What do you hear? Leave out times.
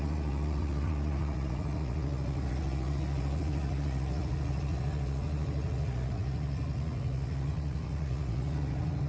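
Off-road 4x4's engine pulling steadily under load up a steep dirt hill, heard from inside the cab.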